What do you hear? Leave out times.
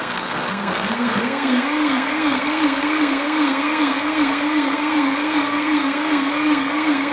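Countertop blender motor blending pine needles in hot water.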